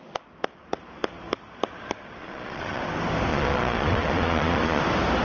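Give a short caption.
Wind and traffic noise on a bicycle-mounted camera riding along a city street.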